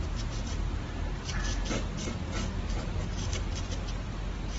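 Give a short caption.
Soft pastel being worked over sanded UART pastel paper: a steady run of faint, quick scratchy strokes as colour is laid in and rubbed over the apple.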